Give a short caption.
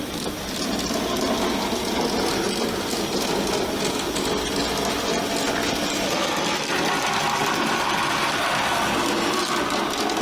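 H0e model narrow-gauge trains, including a C50 diesel locomotive model, running on the layout: small electric motors and gears whirring, with the wheels clicking and rattling over the track.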